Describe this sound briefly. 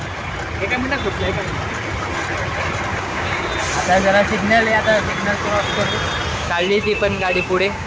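Steady road and traffic noise heard from an open vehicle moving through city traffic, with people's voices breaking in over it a few times.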